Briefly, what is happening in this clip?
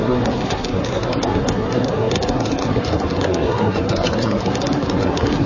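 Steady road and wind noise of a moving car, heard from inside.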